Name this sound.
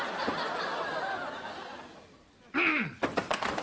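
audience laughter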